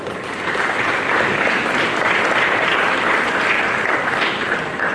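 Audience applauding. It starts a moment in, holds steady, then dies away near the end.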